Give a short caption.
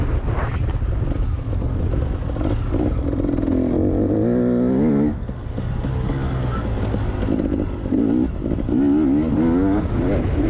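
Off-road dirt bike engine under hard riding, its revs repeatedly climbing and dropping as the rider accelerates and shifts.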